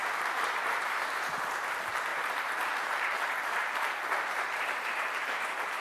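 An audience applauding: steady clapping from many hands, with no break.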